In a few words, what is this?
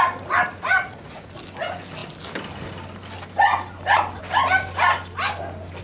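dog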